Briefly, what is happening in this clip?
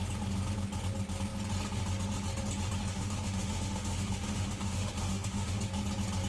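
Pontiac G8 GT's V8 engine idling steadily, seen from beneath the car on a lift. It is kept running so the 6L80 transmission, warmed to about 100 degrees, can have its fluid level checked at the check plug.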